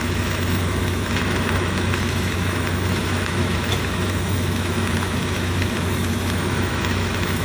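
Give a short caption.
TIG welding arc burning at about 150 amps: a steady sizzling hiss over a low hum, with a few faint crackles.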